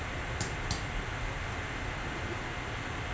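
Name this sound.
computer mouse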